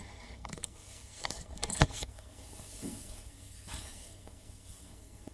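A few light clicks and knocks, with a sharp knock about one and a half seconds in that is the loudest sound, over a faint low background hum.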